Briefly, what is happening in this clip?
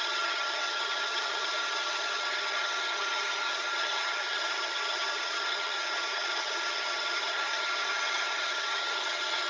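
Shop vac in blower mode forcing air through a dryer vent line and out of the outside vent opening: a steady, loud whine over rushing air that 'literally sounds like a jet engine'.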